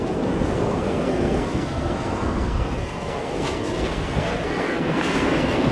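Surf washing on the beach, swelling and easing, with wind buffeting the microphone.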